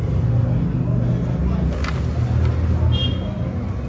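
Steady low background rumble, with a few faint clicks and a brief high tone about three seconds in.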